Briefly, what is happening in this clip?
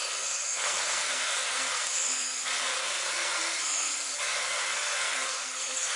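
Woodworking power machine cutting a wooden block for a cart-wheel rim section.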